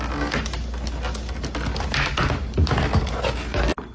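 Irregular light clicks and knocks of plastic parts being handled as the drain hose and its clamp are fitted to a dishwasher's plastic frame. The clicking cuts off suddenly about three and a half seconds in.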